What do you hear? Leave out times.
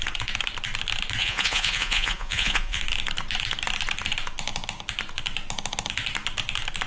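Continuous fast typing on a Duck Orion v2.5 custom mechanical keyboard with a polycarbonate plate, lubed and filmed TKC Fierce Girls switches and ePBT keycaps: a rapid stream of keystrokes.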